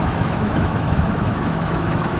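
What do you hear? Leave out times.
A boat's motor running steadily at low speed, a low hum under the rush of water moving past the hull.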